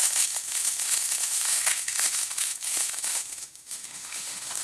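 Thin clear plastic bag wrapped around a car charger crinkling and crackling as it is turned in the hands, then softer plastic rustling after about three and a half seconds as a hand reaches among bagged accessories.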